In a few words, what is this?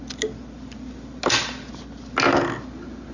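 scissors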